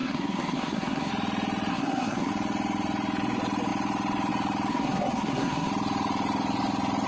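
Engine aboard a bangka fishing boat running steadily at idle: a low, even drone with a fast regular pulse.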